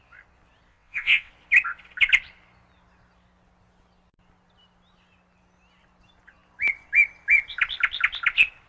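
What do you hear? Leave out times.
A songbird singing.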